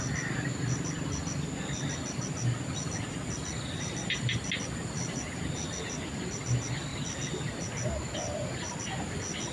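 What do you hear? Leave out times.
Steady high-pitched insect chirping, pulsing evenly throughout.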